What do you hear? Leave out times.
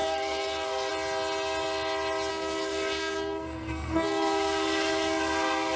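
Freight train pulled by EMD GP-series diesel locomotives passing close by: a low engine rumble.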